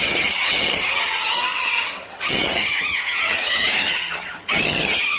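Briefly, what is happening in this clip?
Caged parrots screeching loudly.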